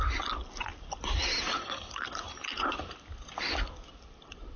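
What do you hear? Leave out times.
Footsteps on loose rock scree: irregular crunches and clacks of stones shifting underfoot.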